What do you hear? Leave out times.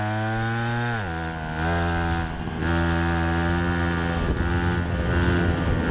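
A small motor revving hard.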